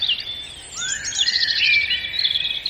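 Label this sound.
birds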